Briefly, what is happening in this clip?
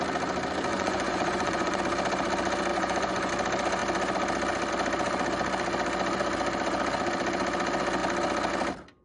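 Bernina electric sewing machine running steadily at speed, stitching a decorative flower stitch through layered fabric and lace strips.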